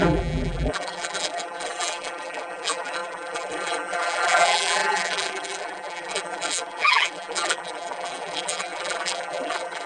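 Light scattered clicks and scratches of small metal hardware being handled while a case fan assembly is fitted, with a short louder rattle about six and a half seconds in as small parts are picked from a cup.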